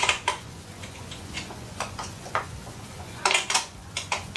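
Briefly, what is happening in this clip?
Irregular clicks, taps and clinks of hands working on a motorcycle's rear fender area, plastic tail parts and metal fittings being handled and pulled loose.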